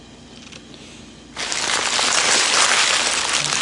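Subway sandwich paper wrapper crinkling as it is handled, starting suddenly about one and a half seconds in after a quiet moment.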